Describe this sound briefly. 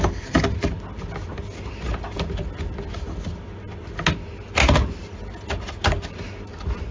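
The plastic starter housing of a Stihl MS170 chainsaw being handled and fitted back onto the saw: scattered clicks and knocks of plastic against the saw body.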